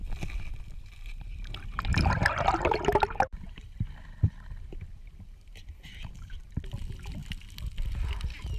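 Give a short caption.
Underwater water noise picked up by a submerged camera.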